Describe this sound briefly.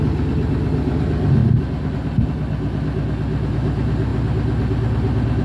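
Beko WTK104121W front-loading washing machine's drum turning with a steady motor hum as it tries to even out an overloaded, unbalanced load before an intermediate spin.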